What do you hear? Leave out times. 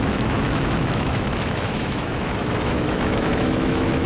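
Aprilia motorcycle engine running at road speed on its stock exhaust, almost buried under heavy wind noise on the microphone. The engine note rises and falls a few times as the throttle is worked.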